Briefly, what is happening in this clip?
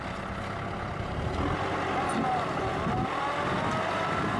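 Farm tractor's diesel engine running under load while it works its way out of deep mud.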